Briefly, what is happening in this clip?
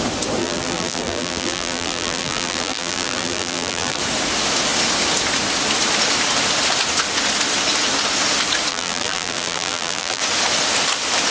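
Heavy thunderstorm downpour, rain pouring steadily with many sharp ticks of drops striking.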